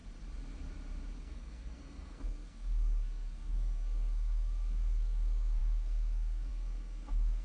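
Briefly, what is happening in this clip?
Toyota Land Cruiser driving over sand dunes.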